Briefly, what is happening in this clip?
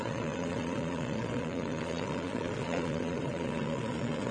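Diesel engine of a JCB 3DX backhoe loader running steadily at a constant speed, with a few faint clicks over it.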